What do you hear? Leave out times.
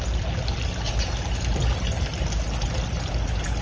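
A steady rushing noise with a strong low rumble, with faint short high chirps scattered through it.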